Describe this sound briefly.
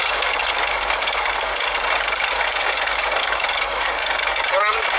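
Steady road and wind noise inside a moving car, an even hiss throughout.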